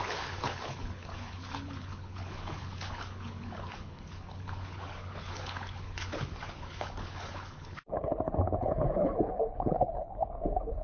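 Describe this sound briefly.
Pool water splashing and lapping as a swimmer swims strokes, with many short splashes.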